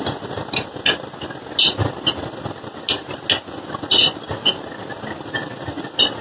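Hobart CNA-S rack conveyor dishwasher moving a plastic dish rack out over the outfeed rollers, with about a dozen sharp, irregularly spaced clicks and clacks of the rack and its drive.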